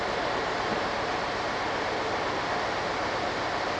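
Steady, loud rumble and hiss of heavy machinery running while a derailed train car body is hoisted, with faint steady tones in it.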